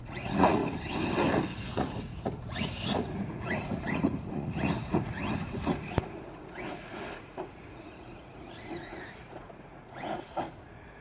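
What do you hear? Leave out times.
Electric brushless motor of a DHK Zombie 8E RC monster truck whining in bursts as the throttle is worked, with tyres scrabbling on dirt and grass and several hard thumps of landings and tumbles.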